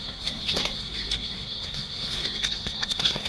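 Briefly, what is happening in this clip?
A steady high-pitched insect chorus, with irregular rustling and crackling of dry leaf litter and small scraping clicks as a knife cuts mushroom stems out of the forest floor.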